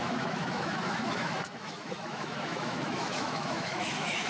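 Steady outdoor background noise, broken by one sharp click about one and a half seconds in, after which the background is slightly quieter.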